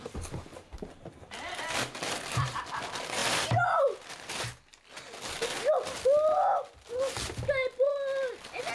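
Wrapping paper rustling and tearing as a present is unwrapped, followed from about three and a half seconds in by children's high-pitched excited exclamations.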